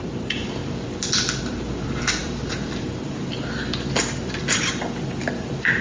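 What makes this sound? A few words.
crab shell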